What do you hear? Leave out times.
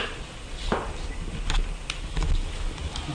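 Baby macaque sucking on its fingers while dozing, making a string of short wet smacking clicks and a few brief sucking slurps at irregular intervals.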